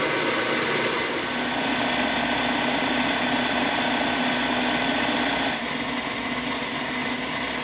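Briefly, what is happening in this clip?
Vertical milling machine running.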